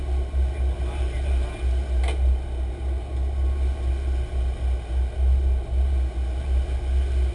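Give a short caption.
A sportfishing boat under way, giving a steady deep rumble of its engines and the running hull.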